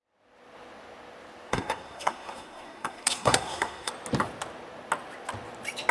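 Table tennis rally: the ball clicking sharply off the bats and the table in an irregular run of hits, about two or three a second, starting under two seconds in, over a faint steady background.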